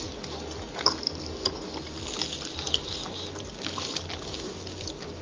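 A spoon scraping and digging at a frozen cheesecake dessert cup, with scattered small clicks and taps.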